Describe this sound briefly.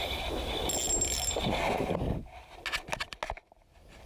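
Spinning reel ratcheting and whirring as a hooked fish is played on a bent rod, over a steady low rumble.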